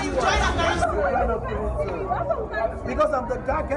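Several people talking and chattering over one another close to the microphone, with crowd babble behind.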